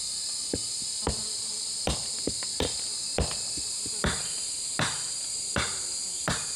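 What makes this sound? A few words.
insects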